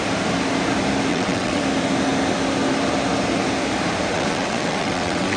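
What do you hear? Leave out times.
Steady machinery hum in an industrial workshop.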